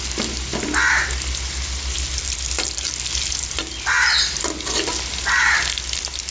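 Whole boiled potatoes sizzling as they fry in hot ghee in an aluminium karahi. A slotted metal skimmer clicks and scrapes against the pan a few times as they are turned. A bird gives four short calls over the frying.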